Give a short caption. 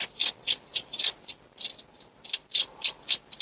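Hedgehog eating from a food bowl.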